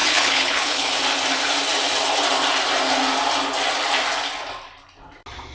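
Toilet flushing: a loud rush of water that fades and dies away about four and a half seconds in.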